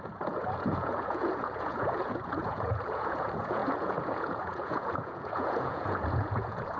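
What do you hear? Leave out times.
Water rushing and splashing along the hull of a Musto Skiff sailing dinghy under way, with wind buffeting the deck-mounted microphone.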